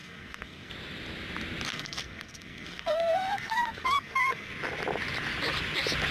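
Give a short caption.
A dog tugging and tearing at a fabric mat at close range: rustling, scuffing and irregular knocks and bumps.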